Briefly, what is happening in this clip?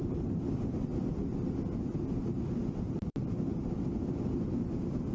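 Brooks River water rushing: a loud, steady, deep rush that never changes.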